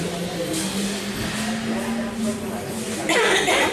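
Men's voices in the hall: a drawn-out voiced sound, then a loud, short vocal outburst about three and a half seconds in.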